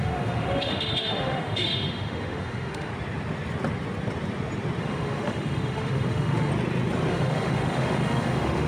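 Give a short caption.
Steady road and wind noise of a motorcycle ride through city traffic, with a low rumble of engines.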